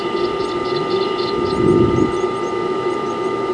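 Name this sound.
ambience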